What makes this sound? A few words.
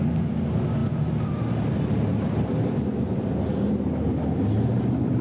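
car engine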